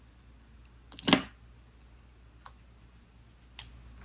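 Paper stickers and planner pages being handled: one short, louder noise about a second in, then two faint clicks.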